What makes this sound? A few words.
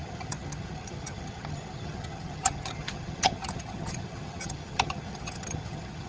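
ratchet wrench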